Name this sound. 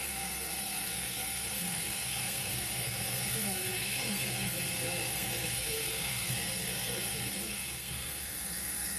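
model train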